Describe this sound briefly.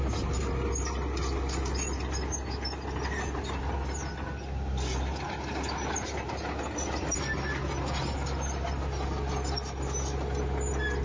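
Diesel engines of heavy earthmoving machinery running steadily.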